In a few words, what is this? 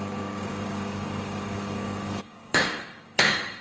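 hammer on anvil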